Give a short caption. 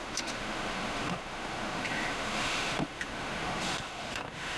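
Glass jar with a metal screw lid being handled and opened by hand.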